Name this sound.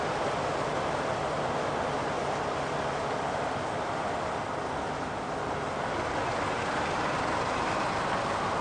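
diesel locomotive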